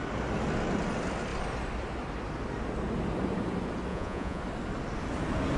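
Steady city traffic ambience: a continuous low rumble of road traffic with no distinct events.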